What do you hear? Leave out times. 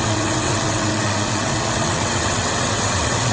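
Caterpillar E120B hydraulic excavator's diesel engine running steadily under work, digging and loading a dump truck.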